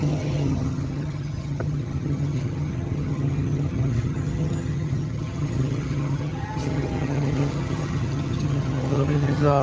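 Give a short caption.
Busy street traffic: cars and motorcycles passing with a steady low engine rumble, and passers-by talking at times.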